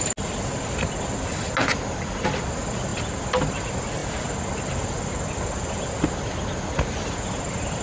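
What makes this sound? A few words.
hand tool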